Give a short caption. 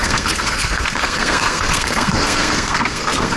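Specialized Turbo Levo electric mountain bike riding over a rough, rocky trail: steady tyre rolling noise on loose rock with frequent irregular knocks and rattles from the bike, over a low rumble of wind on the microphone.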